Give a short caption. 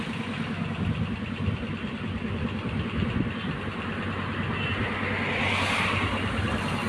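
Heavy diesel truck engine running steadily.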